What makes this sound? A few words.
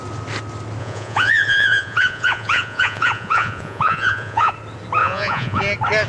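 dog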